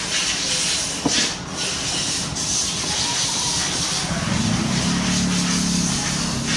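Steady hiss of background noise, with a single small click about a second in and a low hum that comes in past the middle and fades before the end.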